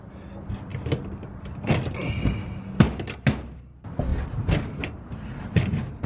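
A plastic Craftsman toolbox being shifted and knocked against an aluminum shelf rail, a run of clunks and knocks with a short squeak about two and a half seconds in, and its lid lifted open near the end.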